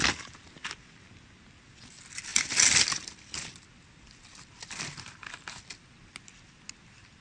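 Dry leaf litter and twigs rustling and crackling in three short bursts, at the start, around two and a half seconds in and around four and a half seconds in, with scattered small snaps in between.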